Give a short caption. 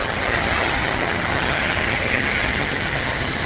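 The swollen River Wye in flood, its fast brown water rushing steadily.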